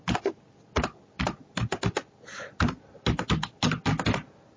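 Typing on a computer keyboard: irregular runs of separate key clicks as a word is keyed in, with a short pause a little past halfway and a quick run of keystrokes after it.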